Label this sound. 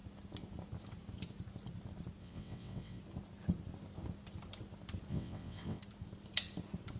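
wood fire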